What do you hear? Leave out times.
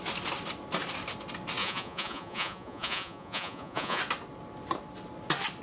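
Aluminium foil crinkling as cooked potato cubes are shaken out of a foil packet into a skillet.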